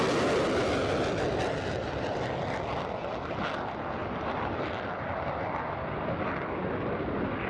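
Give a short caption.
F-16 Fighting Falcon jet engine noise during takeoff and climb-out.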